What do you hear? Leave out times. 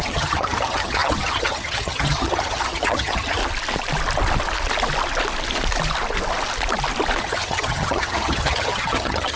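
Turbulent river water rushing steadily, with many small, irregular splashes throughout and a constant deep rumble underneath.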